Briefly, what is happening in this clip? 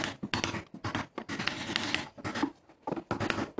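A wooden stick scraping and knocking against the inside of a plywood subwoofer box.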